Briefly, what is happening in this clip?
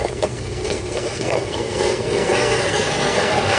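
A small blade scraping along the aileron hinge edge of a moulded fibreglass model wing, pushing the tape up under the top skin.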